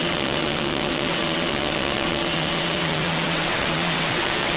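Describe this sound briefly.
Model airplane motor and propeller heard from on board.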